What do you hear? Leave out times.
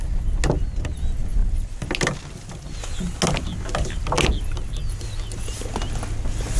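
Lions feeding on a wildebeest carcass, crunching bone and tearing meat in a series of sharp, irregular cracks and clicks over a steady low rumble.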